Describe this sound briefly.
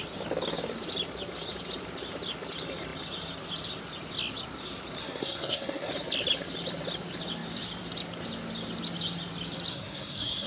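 Wild birds and insects at dawn: a steady high-pitched insect drone runs throughout.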